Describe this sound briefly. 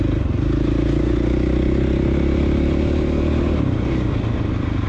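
Dirt bike engine running under way on a trail ride.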